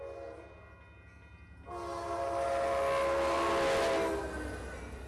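Nathan P5 air horn on an Amtrak F59PHI diesel locomotive sounding for a grade crossing: a first blast of about two seconds, then a longer, louder blast as the locomotive comes alongside. Under it is the rumble of the locomotive and cars rolling past.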